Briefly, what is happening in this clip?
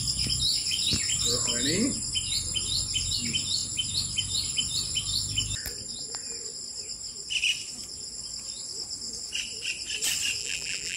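Insects trill steadily in several high-pitched bands throughout.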